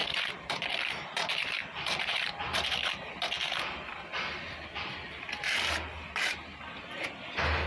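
Rough scraping strokes on a textured painted wall, about two a second, thinning out after about four seconds; a low hum comes in briefly twice near the end.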